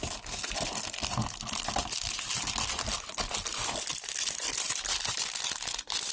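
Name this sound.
plastic bag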